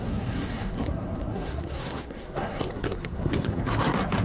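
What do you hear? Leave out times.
Wind buffeting the microphone.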